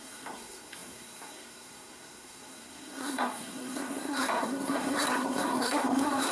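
8 HP single-cylinder diesel engine, just fitted with new piston rings, being hand-cranked to start it. Quiet at first; about three seconds in a run of metallic clacks begins, coming faster and louder as the cranking speeds up.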